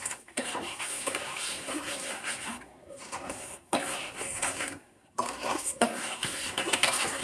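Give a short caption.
Metal ladle stirring and scraping in a metal pot of carrot halwa.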